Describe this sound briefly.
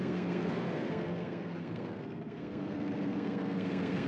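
Combat sound on a WWII film soundtrack: a steady drone of aircraft engines under rough bursts of gunfire and explosions.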